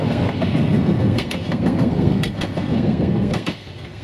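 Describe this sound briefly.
A train approaches sounding its single-pitch horn in about ten blasts, mostly short, the last two longer.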